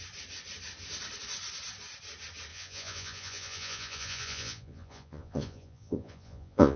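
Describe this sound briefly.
Charcoal scraping and rubbing across drawing paper on an easel, in two long scratchy stretches.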